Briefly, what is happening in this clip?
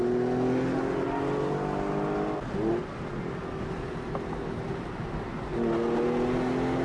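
Porsche flat-six engine accelerating hard up a mountain road in repeated pulls. The pitch climbs through each gear and drops back at every upshift, with short lifts off the throttle between pulls, heard from inside the car.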